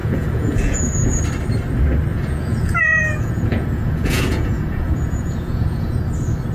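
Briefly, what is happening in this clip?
Calico cat meowing.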